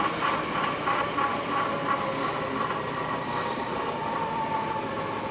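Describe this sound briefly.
Wilton 2035 geared-head floor drill press running with no load, a steady motor-and-gear whine.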